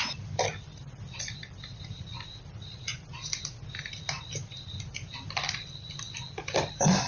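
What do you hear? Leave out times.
Light, irregular clicks and rustles of plastic ball pens and cardboard pen boxes being handled during hand packing.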